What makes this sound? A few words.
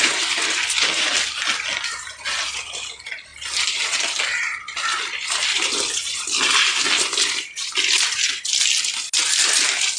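garden hose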